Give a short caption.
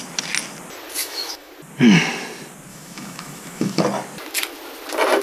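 Light clicks, taps and scraping of a small precision screwdriver and fingers working on the plastic earcups of a JBL E50 BT headset as it is taken apart.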